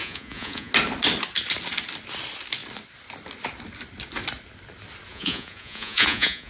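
Brio wooden toy trains and pieces being handled and set down: scattered light clicks and knocks of wood on wood. The two sharpest clicks come late, about five and a half and six seconds in.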